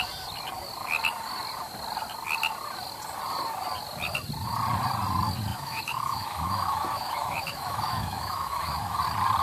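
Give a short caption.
A dense, continuous chorus of many overlapping animal calls.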